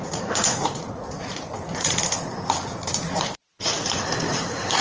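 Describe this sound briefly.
Scissors snipping through shiny foil and cellophane gift wrap, with crinkling and rustling of the wrapping. The sound comes in scattered snips and crackles.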